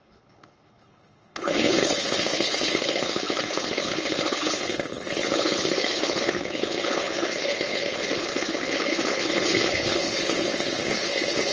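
Mondial Prática Duo Black stand mixer switched on about one and a half seconds in, its motor running steadily with twin beaters whisking egg whites toward stiff peaks in the small bowl. Two brief dips in the motor sound come a few seconds after it starts.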